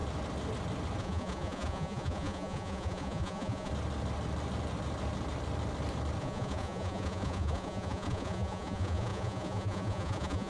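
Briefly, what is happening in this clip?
Steady low engine rumble with a constant hiss, as of idling motor vehicles.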